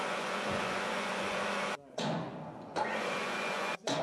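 Electric overhead chain hoist running under load as it lifts an engine, a steady whirring motor hum. It runs in two stretches of about two seconds with a short stop between them, then gives a brief restart near the end.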